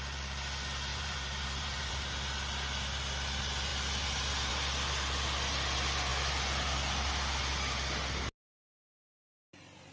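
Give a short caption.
Kirloskar tractor's diesel engine working under load while pulling a tillage implement, a steady engine note growing slightly louder.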